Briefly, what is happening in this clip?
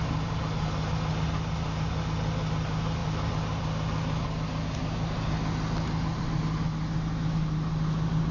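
2002 Chevrolet Camaro SS's 5.7-litre LS1 V8 idling steadily through its dual exhaust.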